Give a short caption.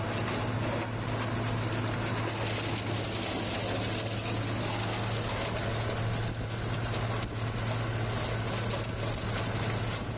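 Deutz-Fahr Agrolux 80 tractor's four-cylinder diesel engine running steadily under PTO load, heard from the driver's seat, as it drives a Maschio Terminator 180 flail shredder mulching crop residue in low first gear.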